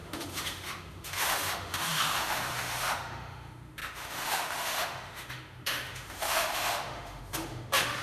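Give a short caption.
Steel trowel scraping tile adhesive from a pan and spreading and combing it onto a cement-plastered wall.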